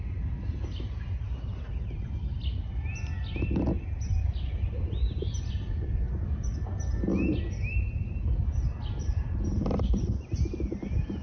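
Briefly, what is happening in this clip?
Songbirds chirping: short high notes, many with a quick rise and fall in pitch, repeated in small runs, over a low steady outdoor rumble with a few soft thumps.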